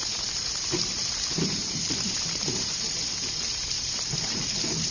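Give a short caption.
Steady rush of running water throughout.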